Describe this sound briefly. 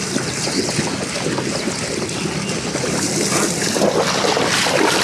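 Water sloshing and splashing as a push net is worked through shallow floodwater, with wind buffeting the microphone.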